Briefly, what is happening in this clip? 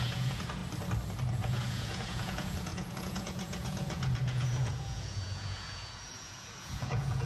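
The Mirage volcano show erupting.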